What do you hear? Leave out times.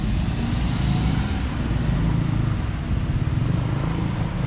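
Urban outdoor ambience of road traffic, with a steady low rumble that dominates throughout.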